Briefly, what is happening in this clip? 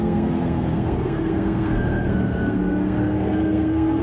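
An Outlaw Late Model race car's V8 engine heard from inside the cockpit at racing speed. Its pitch dips briefly.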